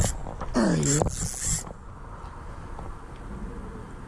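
Spinning reel being worked against a hooked fish. There are two short hissing bursts, one at the start and one just before the two-second mark, and a short grunt-like exclamation about a second in; the last two seconds are quieter.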